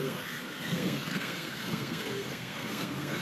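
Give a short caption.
Electric Can-Am slot cars racing round a routed wooden slot track, their small motors whining and rising and falling in pitch, with short beeps now and then and voices in the background.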